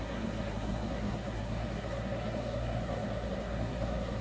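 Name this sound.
roller engine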